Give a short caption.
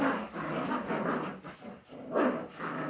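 A litter of Jagdterrier puppies growling as they tug at a rag together, with many short bursts overlapping.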